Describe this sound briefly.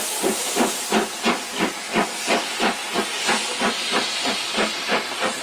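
LMS Black 5 steam locomotive working a train away.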